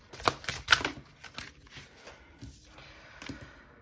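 Tarot cards being shuffled and handled, with a few sharp card snaps in the first second, then softer rustling as a card is drawn and laid down on the wooden table.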